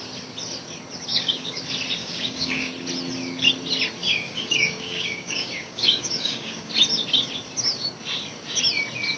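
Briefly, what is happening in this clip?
Many small birds chirping and twittering continuously and faintly, overlapping short calls with no pause. A faint low hum comes and goes underneath.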